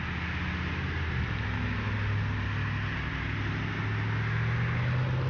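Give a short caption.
Slow city traffic on a wet road: a steady low engine hum from passing cars, over an even hiss of tyres and rain on wet asphalt.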